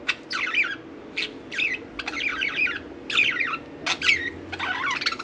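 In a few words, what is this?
budgie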